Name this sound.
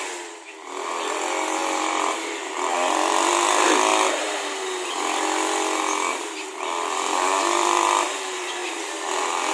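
grass trimmer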